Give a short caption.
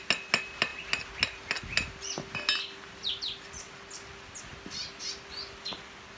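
A welding chipping hammer strikes the weld bead on a thin round steel pipe corner joint, knocking off slag.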